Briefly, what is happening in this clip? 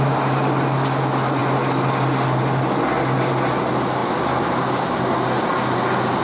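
A heavy truck's diesel engine running as it moves off, its low drone fading.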